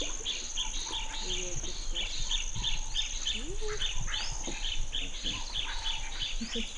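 Riverine bush sounds: a steady, high insect buzz, with a bird calling in a long run of short repeated notes, about three a second.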